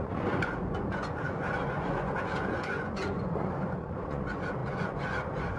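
Wire whisk stirring chopped chocolate into hot cream in a copper saucepan, the wires scraping and swishing against the pan in steady repeated strokes as the ganache comes together.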